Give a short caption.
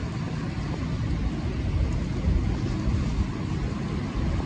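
Wind buffeting the microphone as a low, uneven rumble over the faint hiss of a wet city street.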